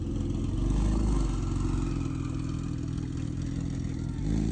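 Porsche 911 GT2 RS twin-turbo flat-six pulling away at low speed, with a small rise in revs about a second in and another near the end.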